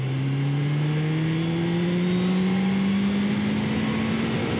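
1996 Suzuki GSX-R750 SRAD's carburetted inline-four engine pulling hard in third gear, its pitch rising steadily as it accelerates, over wind rush.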